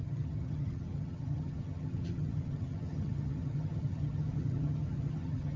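2014 Dodge Durango engine idling steadily with a low rumble, with a couple of faint clicks from the hose and fittings being handled.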